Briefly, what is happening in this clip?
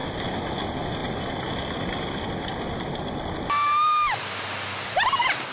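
Steady wash of surf and wind noise on a beach.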